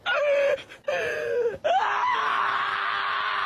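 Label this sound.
dog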